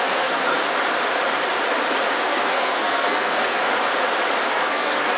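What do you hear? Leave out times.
Small river after recent rains, its water rushing over rocks in shallow riffles: a steady, even rush with no other events.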